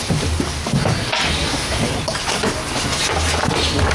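Scattered light knocks, clicks and rustles of people and things being moved about, over a steady low room hum.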